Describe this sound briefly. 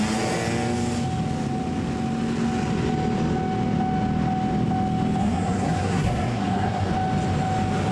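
Motorcycle and car engines running at a busy railway level crossing while a KRL commuter electric train passes.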